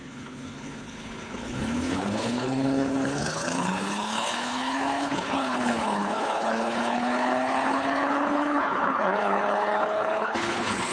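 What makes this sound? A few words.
car burnout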